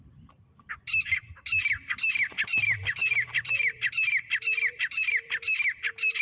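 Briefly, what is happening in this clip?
Grey francolin (teetar) calling.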